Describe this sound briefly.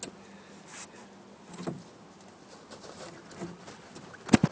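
Ferret jill and her newborn kits stirring in a wood-shavings nest: faint scattered rustles and clicks.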